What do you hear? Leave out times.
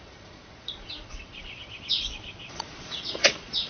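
Small birds chirping, short high-pitched calls that come more and more often.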